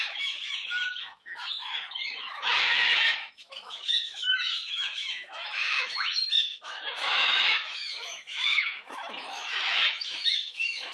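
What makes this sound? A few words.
parrot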